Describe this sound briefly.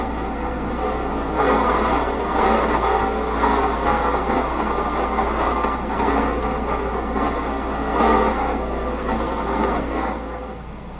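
Benchtop drill press motor humming, with the rough grinding rasp of leather pressed against a ribbed tool spinning in the chuck.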